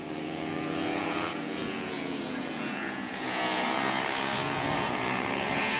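Racing motorcycle engine revving as it is ridden hard through the corners, its pitch falling and rising over and over as the rider backs off and opens the throttle.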